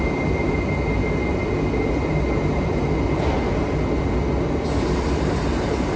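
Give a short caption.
London Overground Class 378 electric train at the platform, giving a steady low rumble and hum with a thin high whine.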